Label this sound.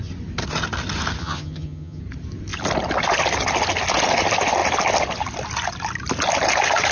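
water splashing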